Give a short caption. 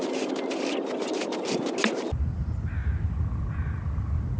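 Golf bunker rake dragged back and forth through sand.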